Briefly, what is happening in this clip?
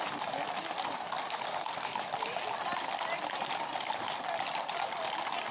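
Many horses walking past on a tarmac road, their hooves making an irregular stream of overlapping clip-clops.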